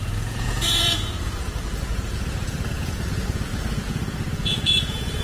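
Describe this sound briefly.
Street traffic of motorcycles and auto-rickshaws running past on a wet road, with a constant engine rumble. Several short horn toots sound over it.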